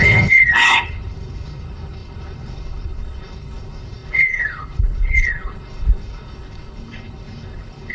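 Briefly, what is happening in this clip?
Common hill myna calling.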